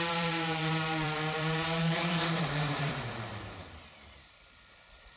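DJI Inspire 1 quadcopter's propellers buzzing steadily as it comes in to land, then, once it is down, the motors spin down with a falling pitch and stop about four seconds in.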